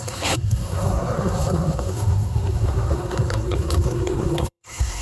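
A flying insect buzzing, its hum wavering in pitch. It starts about a second in and cuts off suddenly near the end.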